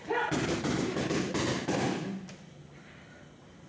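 Boxing gloves striking focus mitts in a rapid flurry of punches, about six a second for a second and a half, then stopping.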